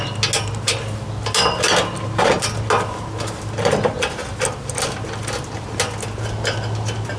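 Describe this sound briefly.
Nut driver working loose the motor-mount nuts of an A/C condenser fan motor: irregular metal clicks and taps of the tool on the nuts and the wire fan guard.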